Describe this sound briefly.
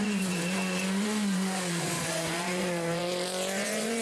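Rally car engine revving hard on a stage, its pitch climbing and dropping again and again through gear changes and lifts for corners.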